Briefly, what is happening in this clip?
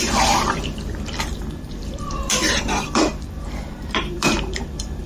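A cooking utensil stirring thick chayote curry in a metal pan, with scattered sharp clicks and scrapes as it knocks against the pan.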